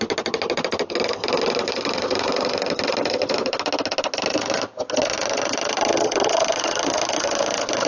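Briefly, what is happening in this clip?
Metal palette knife scraping through and spreading thick acrylic paint on a smooth surface, a dense run of small clicking scrapes.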